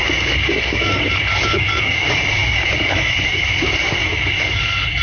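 Night chorus of frogs and insects after rain: a steady high-pitched trill, with a short run of evenly spaced call notes about a second in and again near the end. Faint rustling of footsteps through wet grass underneath.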